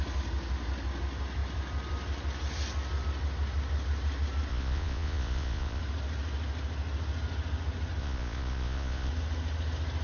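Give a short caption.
A line of Norfolk Southern diesel-electric locomotives, GE Dash 9s at the head, passing slowly under power. Their engines make a loud, deep rumble that pulses rapidly, with a few brief high-pitched clicks from the running gear.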